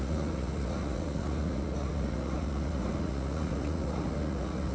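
Steady, deep rumble of ship engines and machinery.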